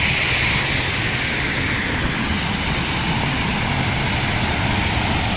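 Steady rushing noise of a waterfall heard from a distance, with a low rumble under it.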